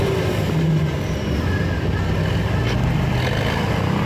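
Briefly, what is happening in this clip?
Off-road UAZ engines revving hard under load as one UAZ tows another, stuck one out of swamp mud on a strap.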